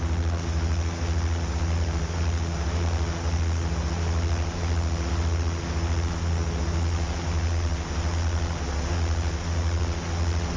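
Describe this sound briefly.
Multirotor drone's electric motors and propellers running steadily, heard from a camera mounted on the drone itself: a loud, even hum with several steady tones over a hiss.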